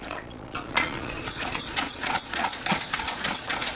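Water poured into a glass bowl of curd, then a wire whisk beating the curd from about a second in, its metal tines clicking rapidly against the glass bowl.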